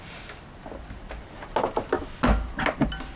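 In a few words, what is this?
kitchen tap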